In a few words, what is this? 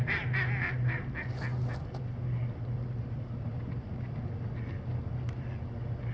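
duck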